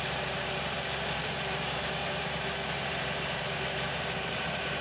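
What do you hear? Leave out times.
Tractor engine running steadily while plowing snow.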